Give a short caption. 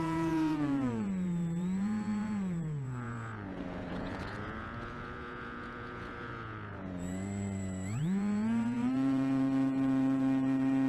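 Radio-controlled model airplane's motor and propeller, heard close from a camera on the plane.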